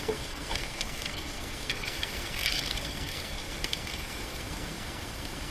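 Blizzard wind rumbling on the microphone, with scattered faint ticks and crackles that thicken about one and a half to two and a half seconds in.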